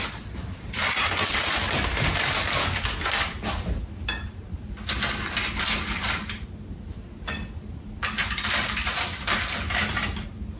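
Aluminum foil crinkling and rustling in three spells, with a metal spatula scraping over it as burgers are slid off the foil.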